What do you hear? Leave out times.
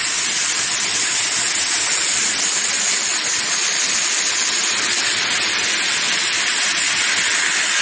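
Red-hot metal ball sizzling as it melts down into a block of ice: a steady hiss of meltwater flashing to steam.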